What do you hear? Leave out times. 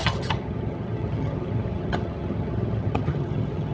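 A hardened steel burnisher rubbed in quick strokes along the edge of a flat steel cabinet scraper, flattening the old burr before filing.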